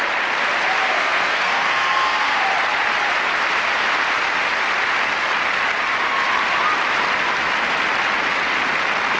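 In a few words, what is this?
audience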